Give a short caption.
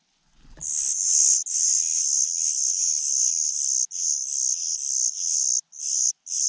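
Nestlings begging for food: a rapid chorus of high-pitched cheeps that comes in three loud bursts, with scattered single cheeps between. A few brief dull thumps break in.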